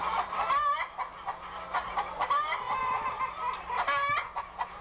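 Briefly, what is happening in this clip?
Farmyard fowl calling over one another, mostly clucking.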